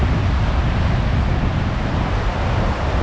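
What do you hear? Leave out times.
Steady road and wind noise of a car on the move, a low rumble under an even rushing hiss.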